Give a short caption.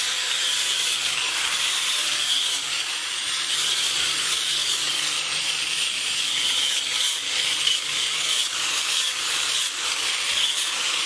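DeWalt 4.5-inch angle grinder with a flap disc grinding birch wood in a steady continuous grind. Its pitch wavers slightly as the pressure on the wood changes.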